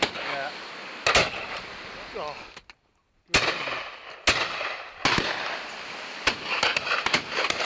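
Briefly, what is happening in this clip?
Shotgun shots at game birds, many in succession at irregular intervals, some close and loud and others fainter and farther off.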